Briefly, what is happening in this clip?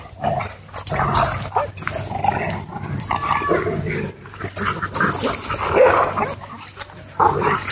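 Several dogs playing rough, with scattered barks and yips and the scuffle of their paws.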